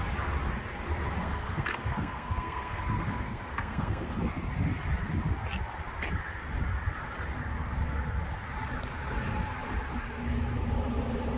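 Outdoor ambience: a steady low rumble on a handheld phone's microphone, with a few faint clicks scattered through.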